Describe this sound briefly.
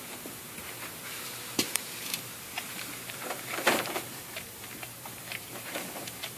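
Cat chewing and crunching a gopher: faint, irregular wet clicks and crunches.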